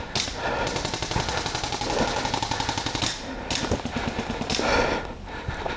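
Airsoft gun firing a rapid full-auto burst lasting about two seconds, with a few louder separate knocks before and after it.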